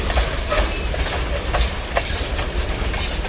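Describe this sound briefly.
Loaded freight cars rolling past on steel wheels, clicking steadily over the rail joints.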